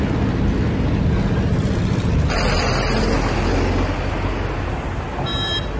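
Road traffic: cars driving by with a steady low engine and tyre rumble, and a short burst of louder rushing noise about two and a half seconds in.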